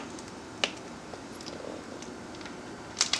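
A few scattered light clicks over quiet room tone, the sharpest just over half a second in and a quick cluster of them near the end.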